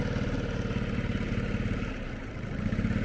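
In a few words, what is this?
boat motor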